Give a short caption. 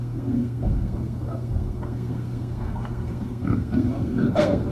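A group of domestic pigs grunting in short, overlapping low grunts over a steady low hum.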